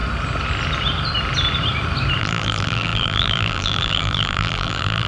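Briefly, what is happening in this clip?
Chorus of swamp frogs calling: a steady trilling hum under repeated croaking calls.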